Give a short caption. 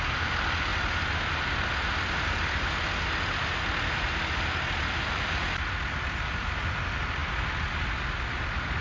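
Massey Ferguson tractor's diesel engine running steadily under load as it pulls a mounted plough through stubble, with a faint steady whine above the engine note.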